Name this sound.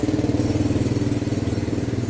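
engine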